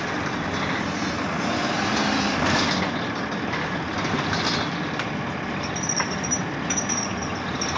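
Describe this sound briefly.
Dennis Dart bus heard from inside the saloon: a steady engine and drivetrain drone, with brief air hisses that sound like the air brakes.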